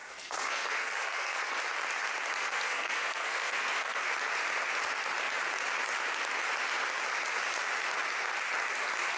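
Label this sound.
audience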